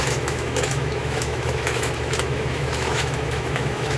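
Plastic packaging crinkling and rustling as it is handled, a scatter of short crackles over a low steady hum.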